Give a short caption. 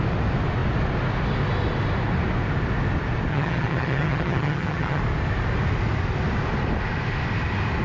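Steady wind rush and engine and road noise from a moving motorbike in traffic, picked up by a GoPro mounted on the bike.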